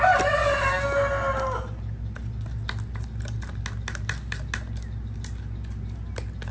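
A rooster crows once, a single call of about two seconds that drops slightly at its end. Then comes a run of light, quick clicks from a spoon stirring a batter mixture in a plastic bowl.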